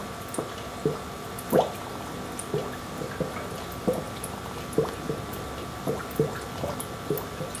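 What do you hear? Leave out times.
Air-operated treasure-chest aquarium ornament bubbling underwater, its lid lifting on the air.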